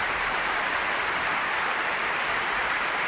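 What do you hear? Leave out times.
A large concert audience applauding after an orchestra's final note.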